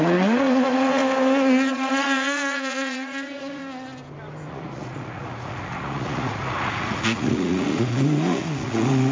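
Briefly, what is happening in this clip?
Rally car engines on a snow stage.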